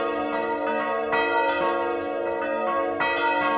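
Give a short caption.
Several large church bells swinging and ringing together, heard close up from inside the belfry. Their clappers strike over and over, and the strikes overlap into a continuous, steady peal.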